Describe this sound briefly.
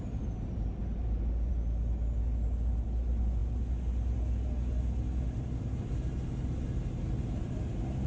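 Scania R480 truck's six-cylinder diesel and tyre noise heard from inside the cab at road speed: a steady low drone that dips briefly a couple of times.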